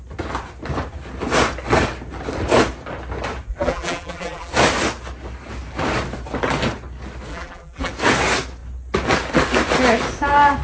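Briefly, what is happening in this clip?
Rustling and scraping of potting soil and planting materials being handled by hand, in a string of short, irregular bursts.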